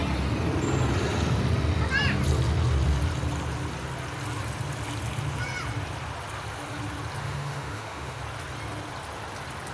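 Outdoor crowd ambience: faint distant voices, with a couple of high calls, over a low steady rumble of city noise that eases a little after about three seconds.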